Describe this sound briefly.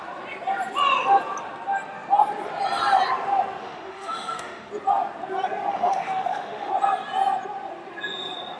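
Echoing background of a large gym hall during a wrestling match: a continuous mix of distant voices from coaches and spectators, with scattered thumps of wrestlers on the mats.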